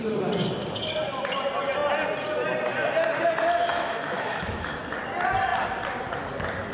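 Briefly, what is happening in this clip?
Gymnasium sound of a basketball game in a large echoing hall: voices of players and spectators calling out.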